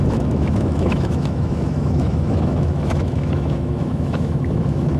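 4x4 off-road vehicles driving on an unpaved dirt road: a steady engine and tyre rumble with scattered sharp clicks.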